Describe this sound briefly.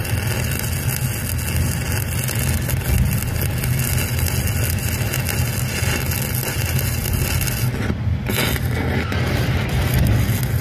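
Stick-welding arc crackling steadily as a 1/8-inch Lincoln Excalibur 7018 electrode burns in an overhead fillet weld.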